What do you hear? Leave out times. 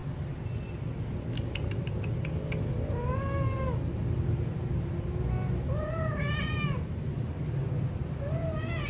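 Female Persian cat in heat calling.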